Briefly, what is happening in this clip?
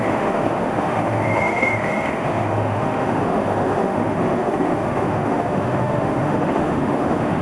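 Steady noise from an Osaka Monorail train, an even rumble that stays level throughout.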